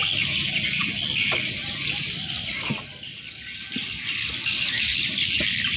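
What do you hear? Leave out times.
Steady chorus of insects, crickets or the like, as a high hiss throughout.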